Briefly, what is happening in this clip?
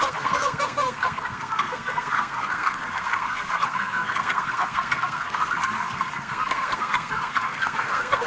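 Dense, continuous chatter of a large flock of broiler chickens packed together, a steady din of overlapping calls.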